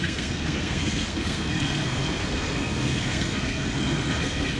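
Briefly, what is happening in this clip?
Train rolling past, a steady loud rumble with the clickety-clack of wheels over rail joints.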